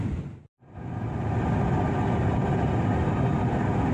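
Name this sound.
diesel locomotive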